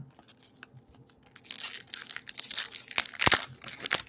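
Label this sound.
foil wrapper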